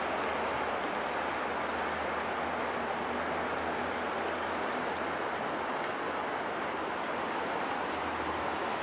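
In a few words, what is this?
river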